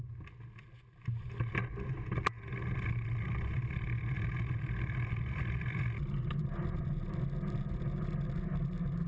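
A few sharp knocks from the small camera being handled, then a steady low rumble as it moves along the ground.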